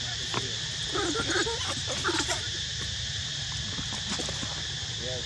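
Steady high insect drone, with brief faint voices about one to two and a half seconds in.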